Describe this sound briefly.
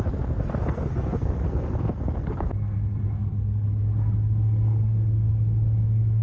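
Cars on the move.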